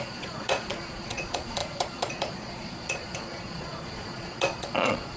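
Metal spoon clinking against a small ceramic bowl as it stirs chili paste (nam prik pao): a string of light clinks, then a louder knock about four and a half seconds in.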